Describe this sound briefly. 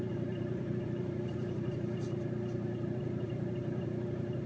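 Steady machine hum made of several fixed tones, unchanging in level.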